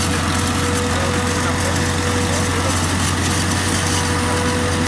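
Claas Jaguar 850 forage harvester running steadily as it chops maize and blows the silage into a trailer, with the Ursus 914 tractor pulling the trailer alongside. The engines drone constantly, with a thin steady whine over them.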